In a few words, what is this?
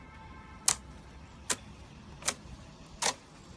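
slime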